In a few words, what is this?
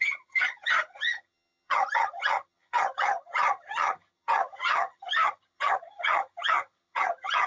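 dog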